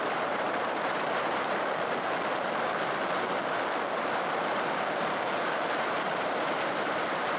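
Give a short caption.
Long strings of firecrackers laid on the ground going off in a dense, unbroken crackle.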